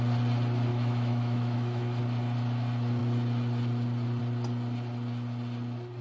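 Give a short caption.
Grizzly G1007 mill-drill's electric motor and spindle running with a steady hum, drilling a 1/8-inch cross hole in a small part held in the vise.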